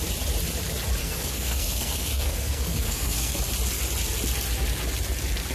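Wind buffeting a phone microphone: a steady, uneven low rumble with a hiss over it.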